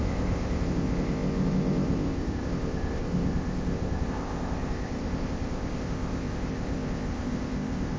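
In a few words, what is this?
car engine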